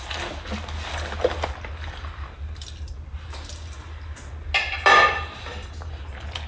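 Rubber-gloved hands scrubbing dishes with a sponge in a sink of soapy water: soft squishing and swishing of wet suds. About five seconds in, a single loud clink with a brief ring as a dish knocks against something hard.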